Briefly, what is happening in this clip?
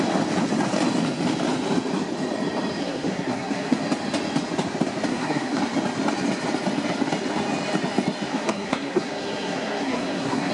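Mixed freight train of autoracks, tank cars and covered hoppers rolling past close by: a steady, loud rumble and clatter of steel wheels on the rails, with rapid clicking over the rail joints.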